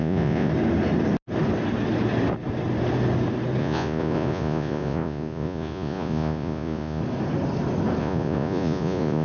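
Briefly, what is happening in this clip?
A New Orleans St. Charles Avenue streetcar, a 900-series car, running on its rails, heard from aboard as a steady rolling noise with a low hum.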